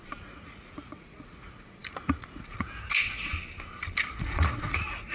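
Roller hockey play on a concrete rink: sharp clacks of sticks hitting the plastic ball and the floor, starting about one and a half seconds in, the loudest crack about a second later.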